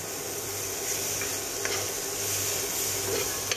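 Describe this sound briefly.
Food sizzling as it fries in a nonstick frying pan, stirred with a metal spoon that scrapes and clicks against the pan, over a steady low hum.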